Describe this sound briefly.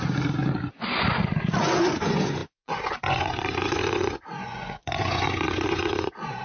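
Jaguar roaring and growling.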